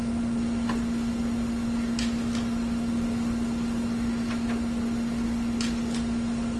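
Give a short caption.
A steady electrical hum on one low tone, with background hiss and a few faint clicks.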